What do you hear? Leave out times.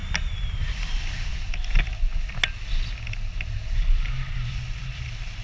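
Airflow buffeting the camera microphone during a tandem paraglider flight: a steady low rumble.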